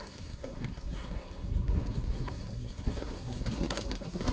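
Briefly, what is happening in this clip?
Mountain bike riding fast down a dirt singletrack: tyres rumbling over the trail, the bike rattling and knocking over bumps, and wind buffeting the helmet camera's microphone.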